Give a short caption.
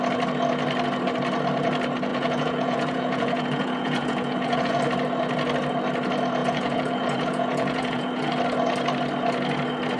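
HP 7585B pen plotter drawing Ben Day dots: a rapid, unbroken run of pen taps on the paper over a steady hum from its drive motors.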